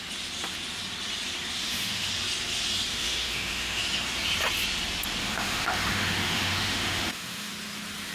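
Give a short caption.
Steady background hiss.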